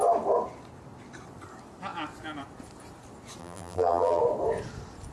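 A pet dog whining and yipping in three short bursts, excited at greeting its returning owner.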